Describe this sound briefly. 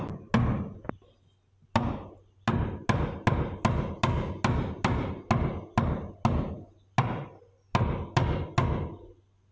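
Hammer driving nails overhead into rough-cut wooden eave boards.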